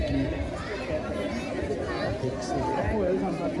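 Indistinct chatter: several voices talking over one another in a room, none clearly understood.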